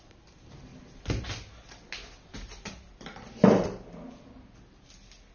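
Scattered light knocks and clicks of handling in a small room, with one louder thump about three and a half seconds in.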